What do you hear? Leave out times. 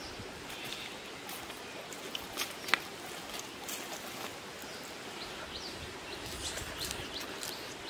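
Outdoor forest ambience: a steady hiss of background noise with short bird chirps now and then. Over it come a few sharp clicks and mouth smacks from eating by hand.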